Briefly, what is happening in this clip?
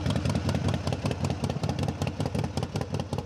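2007 Harley-Davidson Sportster 1200 Nightster's fuel-injected 1200cc V-twin idling loud through Vance & Hines Short Shots exhaust pipes.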